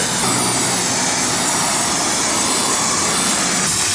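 Aerosol can of white lithium grease spraying in one long, unbroken hiss, the nozzle held down steadily.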